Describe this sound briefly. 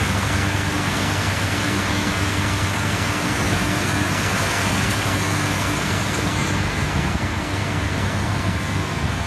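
Textile waste recycling machine running steadily: an even, loud mechanical rushing noise with a low steady hum underneath.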